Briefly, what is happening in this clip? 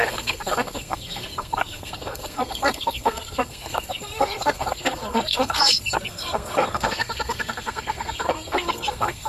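Flock of desi chickens clucking with scattered short calls while foraging at close range, ducks feeding among them.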